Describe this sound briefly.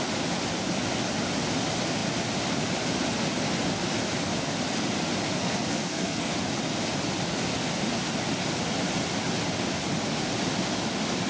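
Waterfall in high flow pouring over a sandstone ledge into a plunge pool: a loud, steady rush of falling water.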